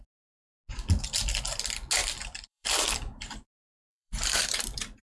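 Trading cards and packs being handled in a box break: a few bursts of crisp clicking and rustling as cards are slid and flipped through.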